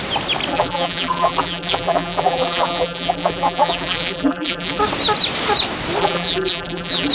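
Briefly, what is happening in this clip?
Chickens clucking, with many short high chirps repeating throughout.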